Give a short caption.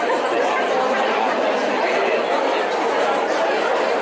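Lecture audience talking in pairs all at once: a steady hubbub of many overlapping conversations, no single voice standing out.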